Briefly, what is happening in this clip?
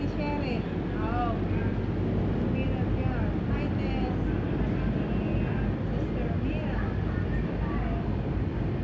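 Ferry engine running steadily with a constant low rumble and rush of water and wind as the boat pulls away from the pier.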